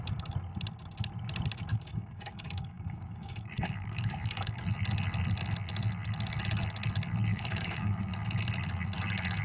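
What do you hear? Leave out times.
Fat bike rolling over a snow-covered trail, heard through a bike-mounted camera.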